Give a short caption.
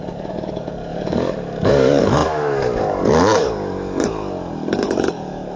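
Several enduro dirt-bike engines revving and riding past, their pitch climbing and falling as the throttles open and close. The bikes overlap, and the sound surges louder several times as one comes close.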